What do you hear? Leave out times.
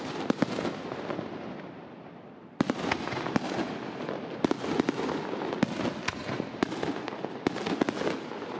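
Aerial fireworks display: a dense, continuous barrage of bangs and crackling.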